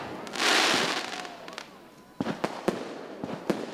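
Fireworks going off: a loud bang at the start, then a hissing rush lasting about a second, then several sharp bangs in quick succession in the second half.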